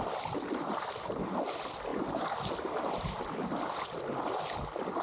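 Wind buffeting the microphone, with water washing along the hull of a boat under tow.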